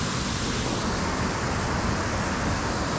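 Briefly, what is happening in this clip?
Small waterfall's white water pouring steadily over rock, a continuous even rush.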